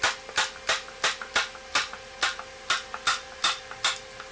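Manual staple gun firing staples through screen-printing mesh into a wooden frame. A quick, regular run of sharp snaps, about three a second.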